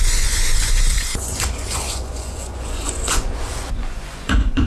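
Aerosol spray paint can hissing steadily for about a second and a half, then stopping abruptly. A few light clicks and taps follow, and two sharper knocks near the end as tools are handled on the work surface.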